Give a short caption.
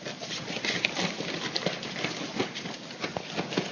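Puppies scrabbling and tussling on newspaper: a faint patter of small paws and crinkling paper.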